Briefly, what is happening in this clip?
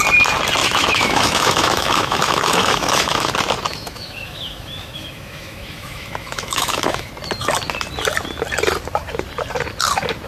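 A large dog crunching and chewing a snack.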